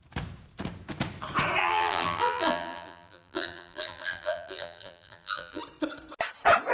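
A Siberian husky puppy whining and yipping, with a person laughing, and a few loud sharp yelps near the end.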